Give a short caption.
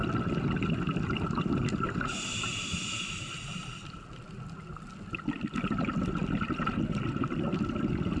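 Scuba diver breathing through a regulator underwater.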